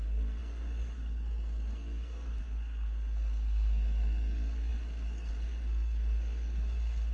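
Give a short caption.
KTM 250 EXC two-stroke dirt bike engine running under way, its note rising and falling with the throttle.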